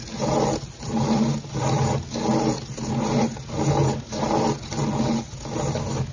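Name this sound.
spirograph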